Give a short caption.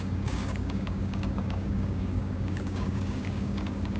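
Monitor lizard biting and pulling at raw steak on a plate: scattered short clicks and taps of jaws and meat against the plate, over a steady low hum.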